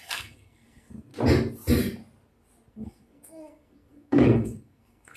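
Water splashing and knocking in a plastic baby bathtub as a newborn is washed by hand: two short splashes about one and a half seconds in, then a louder one past four seconds.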